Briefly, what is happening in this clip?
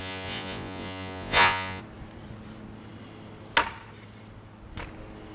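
Machete chopping through an iguana carcass into a wooden plank.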